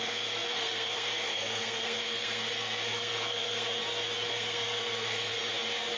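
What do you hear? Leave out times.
Random orbital sander running steadily while sanding a walnut live edge, with a dust extractor drawing through its hose.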